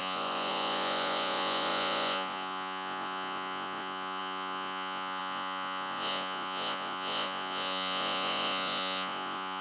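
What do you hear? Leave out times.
PAW 29 model aircraft diesel engine, freshly rebuilt, flicked over by hand on its propeller with a few short pops.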